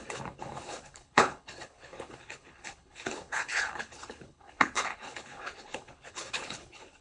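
Long acrylic fingernails tapping and scratching on a cardboard box while its end flap is pried open, with two sharp knocks about one and four and a half seconds in.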